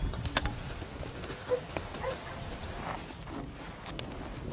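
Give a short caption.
Charcoal and firewood being handled in a brick pit oven: sharp single knocks and clatters over a steady hiss, with a wood fire crackling.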